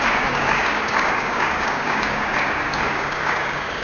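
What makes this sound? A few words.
applause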